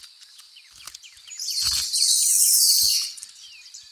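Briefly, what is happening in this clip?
A series of animal calls.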